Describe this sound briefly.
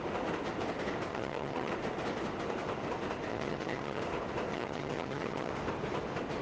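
Subway train running along a steel elevated structure: a steady, continuous rumble of wheels on rail that holds the same level throughout, with a faint steady whine above it.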